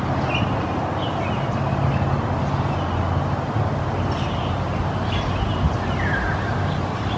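Scaly-breasted munias giving short, high calls, a handful scattered through, one sliding down in pitch toward the end, over a steady low background rumble that is the loudest sound.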